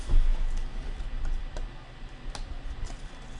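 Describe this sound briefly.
Scattered light clicks and plastic rustling from a trading card being handled and slid into a rigid clear plastic top-loader.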